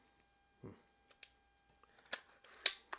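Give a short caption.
Daisy 188 spring-air pistol being cocked: a series of clicks and snaps from its hinged top and mechanism.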